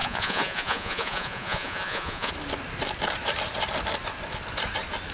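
A wheel pizza cutter rolls through a thin, crisp pizza on a wooden cutting board, with scattered light clicks and knocks as the blade crunches the crust and taps the board.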